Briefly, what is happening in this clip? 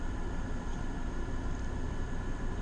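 Room air conditioners running: a steady hum with a low rumble, several constant tones and a fast, even throb.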